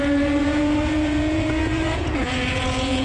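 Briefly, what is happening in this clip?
Car engine accelerating hard through the gears.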